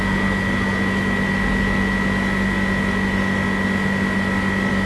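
Steady electrical hum and hiss with a faint high whine, unchanging throughout and with no clicks or other events.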